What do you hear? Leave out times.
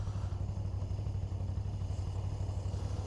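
Can-Am Outlander ATV engine running under way, a steady low drone.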